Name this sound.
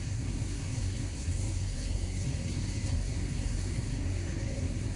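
machine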